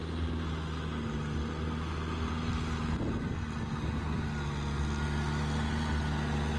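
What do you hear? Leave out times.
Farm tractor's diesel engine running steadily as it pulls a rotary tiller through a flooded rice paddy.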